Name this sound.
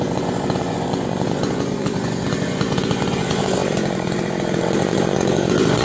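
chainsaw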